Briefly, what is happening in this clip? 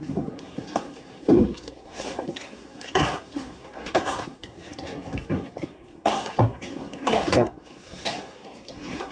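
Steel plates and bowls clinking and scraping at irregular moments as a group eats at a table.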